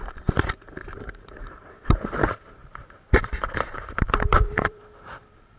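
Handling noise from a camera being carried about and set in place: rubbing and rustling with several sharp knocks and clicks, the loudest about one and a half and four seconds in, stopping a second before the end.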